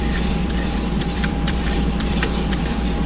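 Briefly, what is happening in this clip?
Gloved hands smearing grease onto a motorcycle's rear axle hub: faint soft rustling with a few small clicks, over a steady hum.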